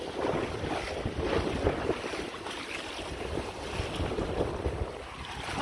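Shallow water splashing and sloshing in irregular surges around a fish being released, with wind rumbling on the microphone.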